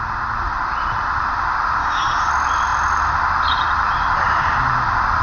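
Birds chirping in short bursts every second or two, with a few brief high whistled notes, over a steady background hiss.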